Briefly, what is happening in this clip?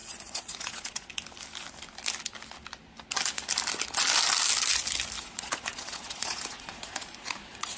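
Thin plastic snack-bread wrappers and a small sticker pouch being handled, crinkled and torn open by hand: irregular crinkling throughout, with several louder bursts of rustling and tearing.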